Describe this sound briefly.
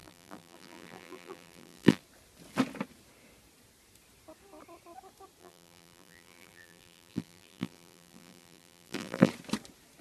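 Chickens clucking softly in short, broken runs, with a few faint higher chirps.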